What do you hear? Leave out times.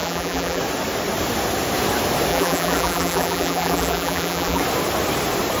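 The Trevi Fountain's water cascading over its rockwork into the basin: a steady rushing of falling water, with a crowd's voices murmuring under it.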